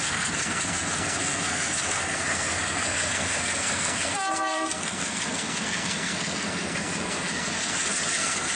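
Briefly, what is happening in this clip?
ALCO WDM-3D diesel locomotive accelerating hard with a passenger train, its engine growing steadily louder as it approaches and draws level, with the train's wheels running over the rails.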